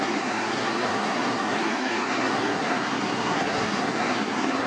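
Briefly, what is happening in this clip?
Cummins diesel engine running steadily on a test stand.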